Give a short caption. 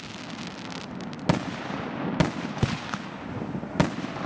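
Aerial fireworks display: an irregular, rapid series of loud bangs from shell bursts, with a dense crackle between them.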